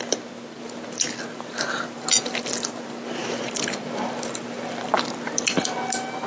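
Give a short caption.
Close-miked biting and chewing of white clay chunks coated in wet multani mitti (Fuller's earth) paste.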